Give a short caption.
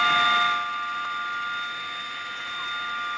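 Rescue helicopter heard from inside the cabin.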